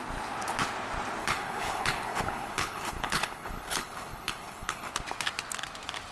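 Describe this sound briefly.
Soccer ball bouncing and being struck on an asphalt driveway.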